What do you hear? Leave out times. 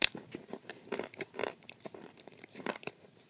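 Close-miked crunching and chewing of baked edible clay chunks ("shortbread" clay): sharp, irregular crunches as pieces are bitten and broken down, between softer chewing.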